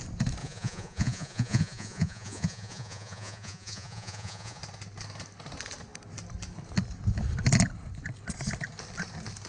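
Footsteps running over pine-needle ground, with carried gear knocking. The thumps are uneven, with a cluster of heavier thumps and scrapes around seven and a half seconds in.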